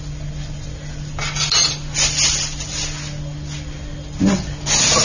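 A spoon clinking and scraping as cornstarch is scooped and added to a glass bowl of cookie dough. There is a sharp clink about one and a half seconds in, scraping after it, and more scraping near the end.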